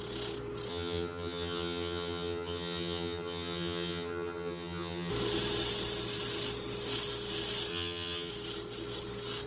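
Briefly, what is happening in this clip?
Sandpaper rubbing against an ash workpiece spinning on a wood lathe.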